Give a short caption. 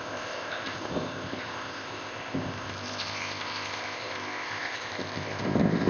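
Propeller plane's engine running as the high-wing plane flies overhead.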